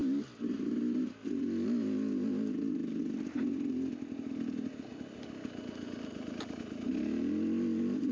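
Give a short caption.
Dirt bike engine running under load on a rocky trail, its pitch rising and falling with the throttle throughout.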